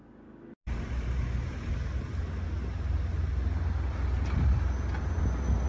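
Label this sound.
traffic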